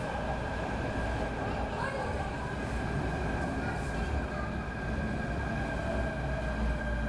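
MTR K-Train electric multiple unit pulling into an underground platform and slowing: a steady low rumble of wheels on rail under a high, even whine from the train's traction equipment.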